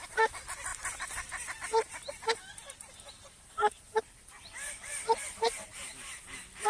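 Geese honking: about a dozen short, nasal calls, often in quick pairs, the loudest pair near the end.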